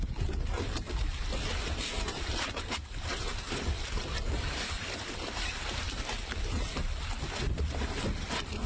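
Wind buffeting the microphone over water moving against a small open boat, a steady low noise that never breaks.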